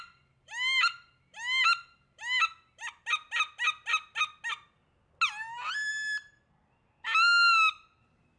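A single-reed, high-impact plastic wood duck call blown in a wood duck's sitting sounds. It gives four rising-and-falling squeals, a quick run of short notes, then two longer squeals. Near the end comes a buzzy trill made by rolling the tongue into the call, the sound wood ducks make when splashing together on the water.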